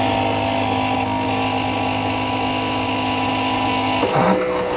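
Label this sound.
coffee maker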